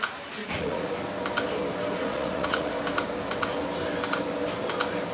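Computer mouse buttons clicking about a dozen times, several in quick pairs like double-clicks. A steady hum comes in about half a second in.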